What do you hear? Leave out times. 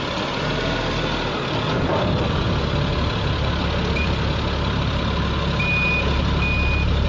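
Caterpillar 3126 six-cylinder diesel in a GMC C7500 bucket truck running.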